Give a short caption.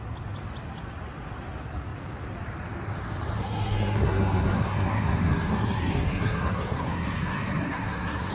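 Several cars drive past close by, one after another.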